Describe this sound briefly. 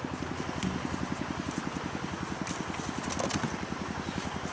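Small single-cylinder petrol engine of a portable water pump idling with an even, rapid pulse.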